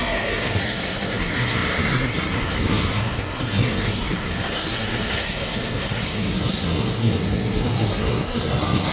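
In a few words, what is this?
jet engine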